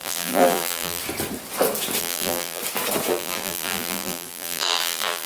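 Toy terrier puppy playing with a fabric toy on a sofa: irregular scuffling and short sounds of the puppy and toy, the loudest about four and a half seconds in.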